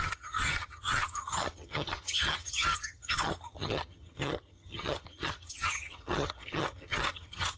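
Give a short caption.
Close-miked crunching and chewing of ice. First come rapid bites into ice chunks coated in green powder.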